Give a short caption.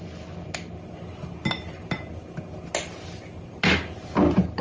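Scattered knocks and clinks of a tin can, jars and a glass mixing bowl being handled and set down while dry ingredients are tipped into the bowl, about ten in all.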